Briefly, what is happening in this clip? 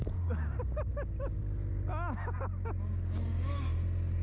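Ski-Doo Freeride 850 Turbo snowmobile's two-stroke twin engine revving up and down again and again as it pushes through deep, heavy wet snow.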